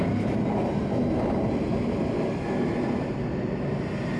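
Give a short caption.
Singapore MRT train heard from inside the carriage.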